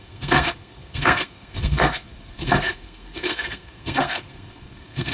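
Chef's knife slicing an aubergine into thin rounds on a wooden cutting board. Seven strokes come about one every three-quarters of a second, each cut ending in a knock of the blade on the board.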